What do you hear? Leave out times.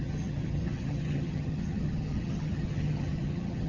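Freight cars of a mixed manifest train, tank cars and covered hoppers, rolling past close by: a steady, loud rumble of steel wheels on the rails that holds without a break.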